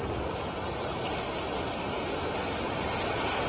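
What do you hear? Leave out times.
Artificial wave pool: a steady rush of churning water as machine-made waves roll and break.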